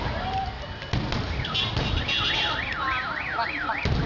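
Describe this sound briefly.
Aerial firework shells bursting with sharp bangs, about nine in quick succession, some in pairs.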